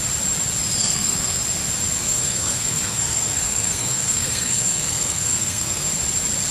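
Steady hiss of forest ambience with a continuous high-pitched whine, and a faint short chirp about a second in.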